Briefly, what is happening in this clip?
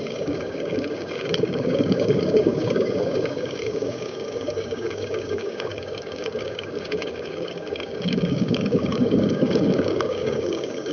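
Scuba diver's breathing underwater, heard through a camera housing.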